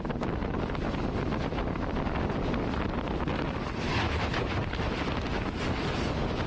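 Passenger train running at speed, a steady rumble of wheels on rails, with wind buffeting the microphone.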